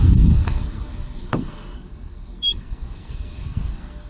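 Paint thickness gauge giving one short high beep about two-thirds of the way in as it takes a reading, after a sharp click and some rubbing handling noise.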